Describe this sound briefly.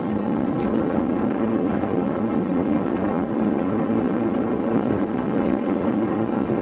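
Steady rushing noise of a road bicycle ride at speed: wind buffeting the microphone and tyres on asphalt, even and unbroken.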